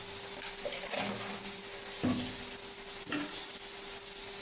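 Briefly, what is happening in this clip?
Onion, tomato and spice masala for tarka sizzling in oil in a kadai, a steady hiss, with a few light knocks and taps of utensils and a faint steady hum underneath.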